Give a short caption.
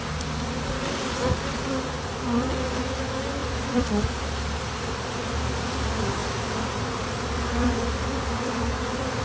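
A honeybee swarm humming steadily and close.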